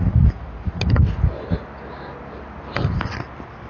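A pair of kettlebells being cleaned into the rack and push-pressed overhead: a few dull thuds and sharp knocks of the bells and body movement, the clearest about a second in and again about three seconds in.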